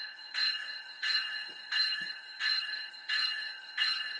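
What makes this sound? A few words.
model train sound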